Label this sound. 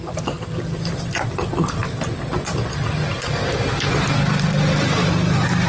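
rooster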